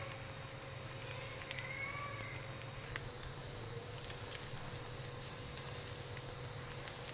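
Egg-dipped bread slices shallow-frying in oil in a flat pan: a steady sizzle with scattered small crackles and pops.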